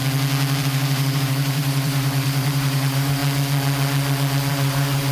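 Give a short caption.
Hexacopter drone's motors and propellers humming steadily in flight.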